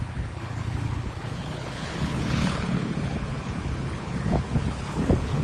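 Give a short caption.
Small motor scooter engine running steadily under way, with road and wind noise.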